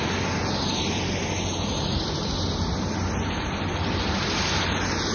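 Steady drone of an aircraft's engines and rushing air heard inside the passenger cabin in flight, a constant low hum beneath an even roar.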